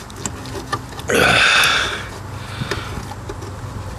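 Light metal clicks of a socket and extension being worked on a spark plug in an engine bay, with one short, loud rushing noise about one and a half seconds in.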